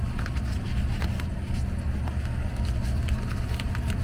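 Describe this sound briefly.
Steady low hum of a running HVAC air handler, with scattered light clicks and taps from hands working on the copper suction line and its insulation.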